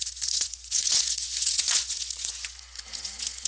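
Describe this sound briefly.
Plastic wrapping being torn open and crinkled by hand, a run of irregular crackles with a few sharp rips.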